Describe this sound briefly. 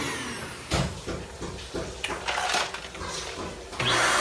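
Xiaomi Deerma DX700 stick vacuum cleaner.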